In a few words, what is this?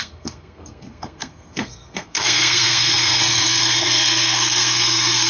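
food processor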